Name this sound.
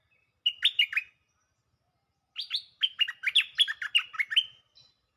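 bulbul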